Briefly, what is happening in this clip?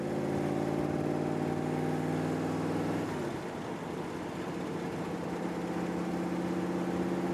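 Roush 427SR V8 of a Superformance MkIII Cobra replica pulling through the gears. The engine note rises, drops sharply at an upshift.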